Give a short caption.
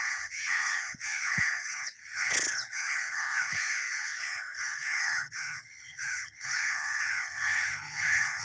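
A large flock of birds calling continuously, many harsh calls overlapping, with short whistled glides now and then.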